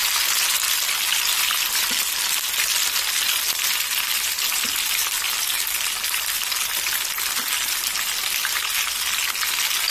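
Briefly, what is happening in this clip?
Battered cauliflower and mushroom pieces deep frying in hot coconut oil.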